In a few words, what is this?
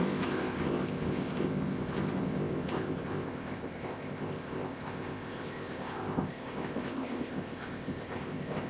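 freight train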